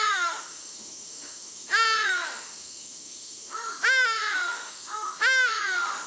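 Hadada ibis calling very loudly: five harsh calls, each falling in pitch, one every one to two seconds, some with a short softer note just before.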